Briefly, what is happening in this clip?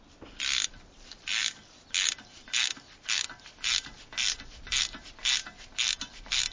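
Socket ratchet with a Torx T50 socket clicking in short back-and-forth strokes as it unscrews the single screw that holds the front brake rotor to the hub.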